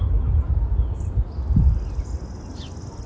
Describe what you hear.
Morning Spring Ambience - Early April
A recording of my backyard early April morning. Various birds, light traffic (far away), light breeze, and some occasional chickens. Can faintly hear me walking and doing some light chores around the yard (my apologies for that).
Spring, Rustic, traffic, Chickens, New, light, Ambience, backyard, Morning, Suburban, Birds, Atmosphere, April, Jersey, Early, neighborhood, Robins